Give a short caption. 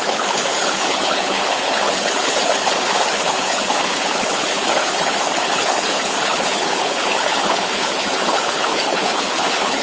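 Steady rush of a river or stream flowing, an even unbroken water noise.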